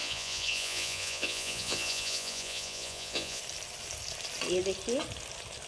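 Brinjal slices sizzling and crackling as they shallow-fry in hot oil in a kadhai, with a few sharp clicks of a metal spatula against the pan.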